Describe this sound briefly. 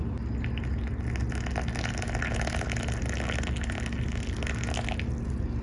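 Hot water poured from a kettle into a ceramic mug over a tea bag, the stream splashing as the mug fills.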